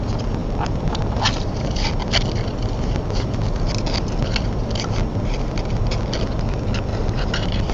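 Small craft scissors snipping white cardstock in short, irregular cuts while fussy-cutting around a stamped image. The snips are faint, over a low steady hum.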